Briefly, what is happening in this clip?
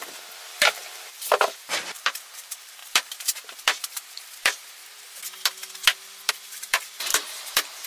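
Small hatchet chopping the rotten wood out of the inside of a hollow log: a long run of sharp chops and cracks.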